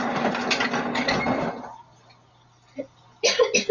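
Refrigerator door dispenser running, a rattling, clattering grind typical of ice being dispensed, which stops about one and a half seconds in. A low hum remains after it.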